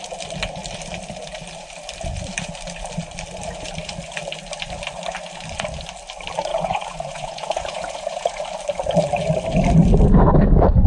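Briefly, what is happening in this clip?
Underwater ambience picked up by an action camera below the surface: muffled water movement and a low rumble, with scattered clicks and bubble noise.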